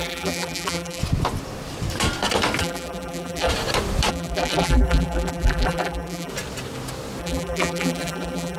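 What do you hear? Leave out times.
Irregular clicks and knocks of computer case parts being handled and fitted.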